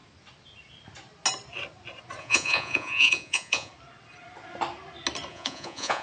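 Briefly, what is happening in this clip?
Flathead screwdriver levering against a motorcycle's rear brake disc and caliper, with rapid metallic clicks and clinks coming in spells. This is the caliper piston being pressed back into its bore to make room for new brake pads.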